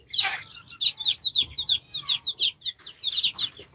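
A group of young chicks peeping: many short, high, falling peeps, several a second, some overlapping.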